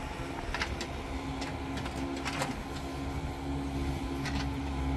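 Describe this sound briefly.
Doosan 55V mini excavator's diesel engine running steadily under digging load, growing louder and heavier at times as the hydraulics work the bucket.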